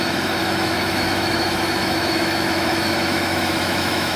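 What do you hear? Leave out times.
Hino 500 truck's diesel engine pulling hard and slowly up a steep hairpin at a steady engine speed, a constant low drone that grows gradually louder as the truck comes closer.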